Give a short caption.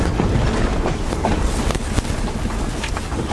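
Vehicle driving, heard from inside the cabin.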